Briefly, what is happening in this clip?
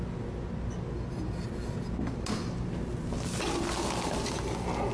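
A hooked blade slicing through a thick pink rubbery sheet, with dense fine crackling and scraping.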